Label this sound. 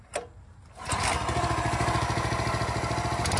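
small engine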